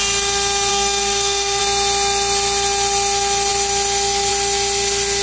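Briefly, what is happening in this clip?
CNC router spindle running at a steady high-pitched whine while a small end mill cuts through aluminium plate, with a steady hiss underneath.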